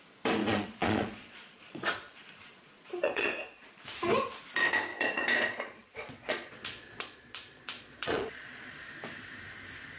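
Clinks and knocks of a black clay rice pot and its lid being handled and the lid set on. From about eight seconds in, a steady hiss of the gas burner heating the pot.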